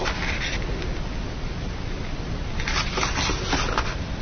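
Photobook pages being turned and smoothed by hand: soft paper rustles near the start and again about two and a half seconds in.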